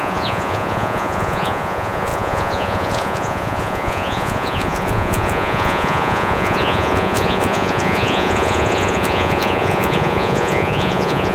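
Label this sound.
bird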